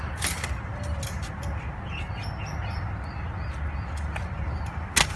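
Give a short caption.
Steady low outdoor rumble with scattered clicks and knocks.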